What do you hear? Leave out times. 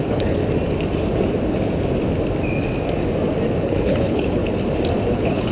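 Steady low rumble of an Airbus A380's four jet engines at taxi power as the aircraft rolls slowly in toward the gate.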